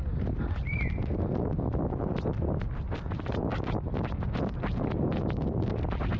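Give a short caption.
Downhill mountain bike ridden flat out down a rough dirt and gravel trail, heard from a helmet camera: a steady wind rush over the microphone with tyre noise and a constant run of sharp knocks and rattles from the bike over the bumps.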